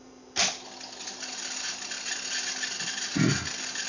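A Technics RS-676 cassette deck's transport key clicks down sharply about half a second in. The deck's tape mechanism then runs with a steady whirring hiss, with a soft thump near the end.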